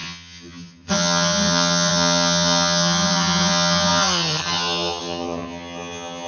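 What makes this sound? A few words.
chainsaw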